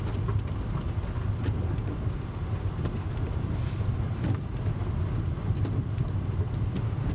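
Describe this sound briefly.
Car engine and road noise in snowy traffic.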